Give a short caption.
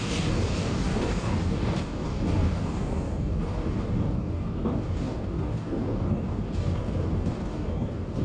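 Tram in motion: its wheels run on the rails with a steady, loud running noise, and a few brief high-pitched squeaks come through now and then.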